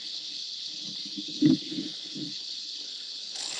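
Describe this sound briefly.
Spinning reel being wound in spells during the fight with a hooked fish, over a steady chorus of night insects.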